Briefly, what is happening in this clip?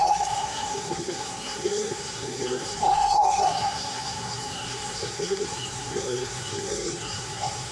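Owls hooting again and again over the steady rush of a shallow stream running over rocks.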